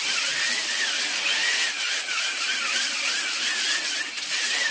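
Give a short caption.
Right-angle electric sander-polisher with a sanding disc grinding against the steel panel of a van door. Its motor whine wavers as the pressure on the disc changes.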